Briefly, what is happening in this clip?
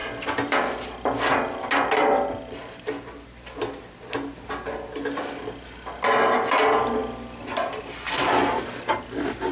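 A small electric heater fan motor on its metal bracket, with a plastic fan blade, being handled and positioned against the heater's metal housing: irregular clicks, scrapes and knocks, with a few louder clanks that ring briefly.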